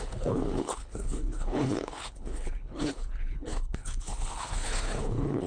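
Close-miked biting and chewing of a block of green shaved ice: dense, gritty crunching that swells with each bite, with a sharp crack about four seconds in.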